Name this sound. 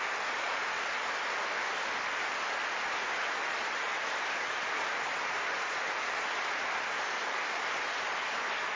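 crowd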